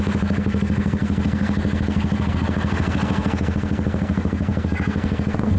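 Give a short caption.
KTM RC 200's single-cylinder four-stroke engine idling steadily through an aftermarket SC Project-style stainless slip-on muffler, a deep, evenly pulsing exhaust note.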